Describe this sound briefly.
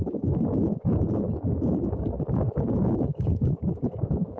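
Wind buffeting the microphone in a steady low rumble, with shallow water sloshing as a woven fish trap is lifted and handled in it.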